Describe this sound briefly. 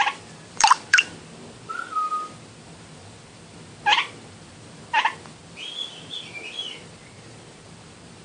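Red-crowned kakariki calling in a series of short, sharp chirps, with soft warbling chatter between them.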